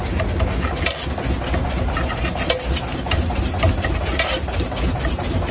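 Perforated metal masher pounding and scraping pav bhaji on a large flat iron tawa: an irregular run of clacks, several a second, over a steady low rumble.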